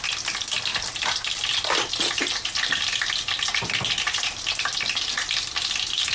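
Rice-paper spring rolls deep-frying in a pan of oil, sizzling and crackling steadily.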